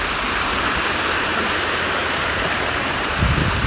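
Small waves washing onto a sandy beach: a steady, even hiss, with a brief low rumble near the end.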